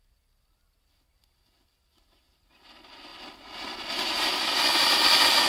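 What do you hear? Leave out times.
Ashoka 'simple anar' flowerpot firework fountain hissing as it sprays sparks from the hand.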